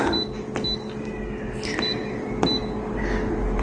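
An office copier's touchscreen gives a few short, faint high beeps and light taps as its on-screen setting buttons are pressed. A faint steady hum runs underneath.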